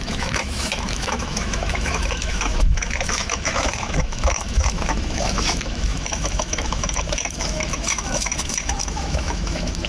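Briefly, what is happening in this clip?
Wood fire crackling in a clay chulha stove while chicken curry simmers and bubbles in the clay pot on top: a dense run of small rapid clicks and pops with a faint steady high hiss.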